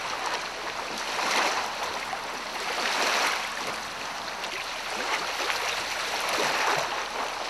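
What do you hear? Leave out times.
Wind gusting on the microphone over small lake waves lapping.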